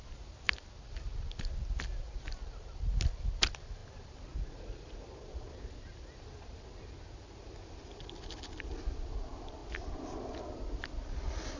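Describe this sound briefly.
Handling noise close to the microphone over a low wind rumble.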